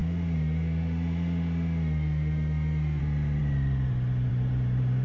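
Triumph Daytona 660's three-cylinder engine pulling under throttle on the move. Its note climbs sharply at the start, holds steady, eases a little about two-thirds of the way through, then rises again near the end.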